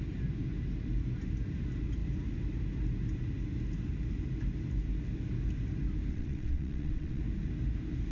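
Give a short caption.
Steady low rumble of an airliner's jet engines and the airflow over the fuselage, heard inside the passenger cabin in flight, with a faint steady whine above it.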